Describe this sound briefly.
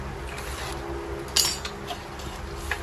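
Scattered clicks and knocks of hard plastic items being picked up and handled, such as a clear plastic cup.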